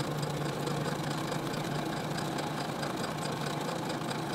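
Janome computerized sewing machine running steadily, stitching through cotton fabric, with an even mechanical hum and regular faint ticking of the needle.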